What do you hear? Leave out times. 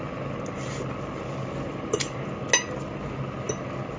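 A metal fork clinking and scraping against a ceramic bowl of fried noodles while eating, with several short sharp clinks scattered through, over a low steady hum.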